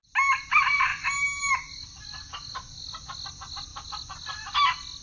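Rooster crowing, a cock-a-doodle-doo ending in a long held note, followed by a run of quick clucks and a short call near the end, over a steady high hiss.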